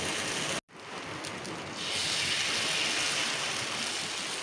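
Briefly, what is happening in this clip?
Rice and black gram batter sizzling on a hot tawa as it is poured and spread into a round with a spoon.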